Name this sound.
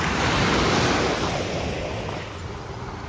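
ocean waves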